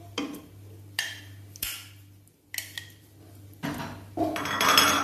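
Raw chicken drumsticks set into a non-stick pan and moved about with plastic tongs: a few separate soft knocks and clacks against the pan and plate, then a busier, louder stretch of handling near the end, over a steady low hum.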